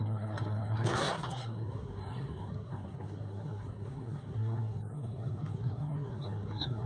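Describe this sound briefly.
Steady low engine and road hum heard from inside a car's cabin in slow traffic.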